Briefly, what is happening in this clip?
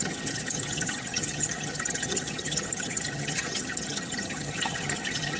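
Aquarium air stone bubbling steadily, a constant fizz of many small bubbles breaking at the water's surface.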